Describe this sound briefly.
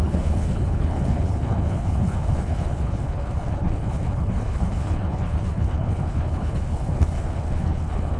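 Hokkaido Shinkansen train running at speed, heard from inside the passenger cabin: a steady low rumble of wheels and running gear with a faint steady whine over it.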